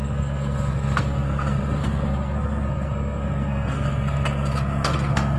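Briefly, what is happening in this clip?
Hitachi Zaxis 48U mini excavator's diesel engine running steadily, with a few sharp knocks of metal in the later part.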